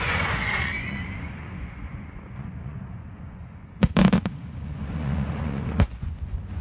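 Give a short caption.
Senatore Fireworks aerial shells bursting with sharp bangs.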